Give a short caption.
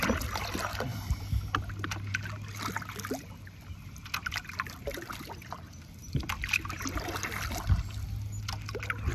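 Kayak paddle strokes.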